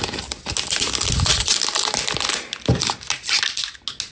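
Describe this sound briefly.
Wrapper of a Footy Stars trading card pack being torn open and crinkled by hand: a run of irregular crackles and rips.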